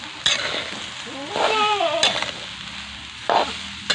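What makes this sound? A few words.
stirring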